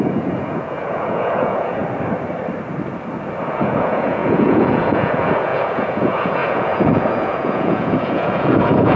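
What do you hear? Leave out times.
Twin jet engines of a Boeing 757-200 freighter on final approach.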